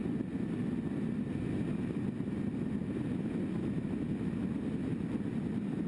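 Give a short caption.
Twin-motor Grand Cruiser RC model plane in flight, heard from its onboard camera: a steady rush of propeller and wind noise with a thin, high motor whine that steps up slightly in pitch a couple of times as the throttle changes.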